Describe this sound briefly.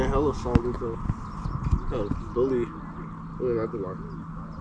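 Brief snatches of faint speech from people talking, over a steady low rumble.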